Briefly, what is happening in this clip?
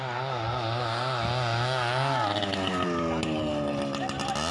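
Motorcycle engine running at high revs, its pitch wavering rapidly with the throttle.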